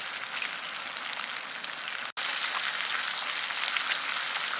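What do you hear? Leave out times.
Bacon sizzling in a cast-iron skillet over a campfire: a steady, dense hiss with scattered small pops of spattering fat.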